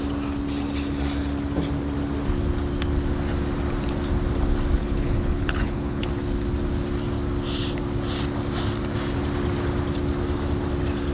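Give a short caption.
Close eating sounds, scattered clicks and crunches of crab shell, chopsticks against a steel bowl and slurping of rice, over a steady low engine hum from the boat.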